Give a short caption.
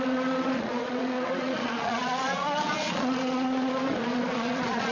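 IndyCar race cars' 2.2-litre twin-turbo V6 engines running hard on track, the pitch climbing and dropping back again and again as they accelerate through the gears.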